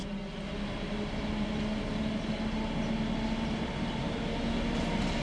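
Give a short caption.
Class 754 'Brejlovec' diesel locomotive working under load as it pulls a passenger train past, its engine note growing steadily louder and rising a little in pitch.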